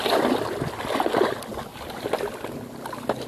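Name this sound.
water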